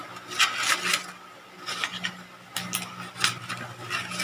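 Paper template sheet rubbing and scraping against a wall as it is peeled away from a sticker wall clock's stuck-on numbers, in short scattered rustles.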